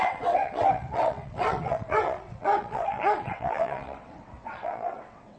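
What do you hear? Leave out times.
Dogs barking in a rapid, continuous run of overlapping barks.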